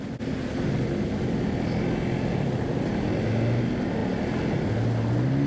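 Yamaha R15 motorcycle's single-cylinder engine running at low speed while ridden through floodwater, its pitch rising and falling with the throttle, over a steady wash of splashing water.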